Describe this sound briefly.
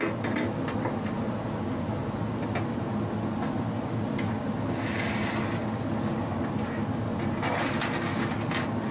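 A shallow homemade chip tray cut from old shelving, holding metal chips, being handled and set down under a mini lathe: a few sharp knocks and clatter.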